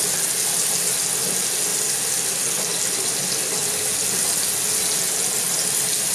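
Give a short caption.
Kitchen tap running steadily into a full sink, its stream splashing into the water with a constant hiss.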